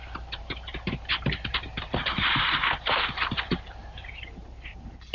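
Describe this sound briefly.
A whip lashing a man in a flogging.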